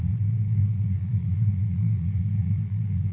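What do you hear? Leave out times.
Steady low background hum in a quiet room, with no distinct footsteps, creaks or knocks standing out.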